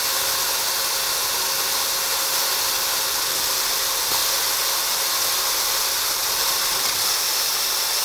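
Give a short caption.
Milwaukee rotary hammer drilling a 16 mm hole into a perforated clay brick in rotary-only mode, without hammer action, so as not to break the brick's thin webs; a steady motor whine under the noise of the bit cutting.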